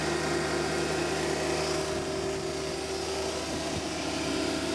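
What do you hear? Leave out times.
Kubota D1105 three-cylinder diesel engine of a Jacobsen LF1880 fairway mower running steadily.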